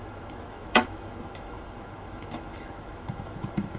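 Typing on a computer keyboard: a single click about a second in, then a run of quick key taps starting near the end.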